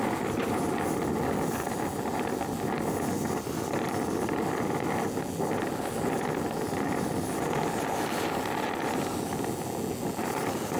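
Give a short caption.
Oxy-fuel torch flame burning on the joint while bronze brazing rod is melted into a cast iron lever: a steady rushing noise with irregular crackles.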